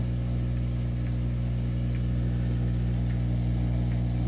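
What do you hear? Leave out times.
Steady electric hum of aquarium equipment, a low buzz with a stack of even overtones that holds constant throughout.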